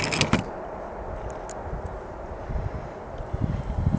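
Handling noise from a hand on the camera as it starts recording: loud crackling knocks for about half a second, then a steady low rumble with a few faint ticks.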